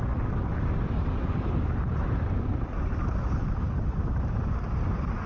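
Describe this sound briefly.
Wind buffeting the action camera's microphone as a mountain bike descends a gravel fire road at about 50–58 km/h, with the knobby tyres rolling over loose gravel: a loud, steady rushing noise.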